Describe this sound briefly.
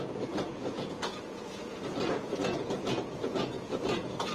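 Steel ladle scraping and clanking against a large metal wok as fried rice is stir-fried and tossed.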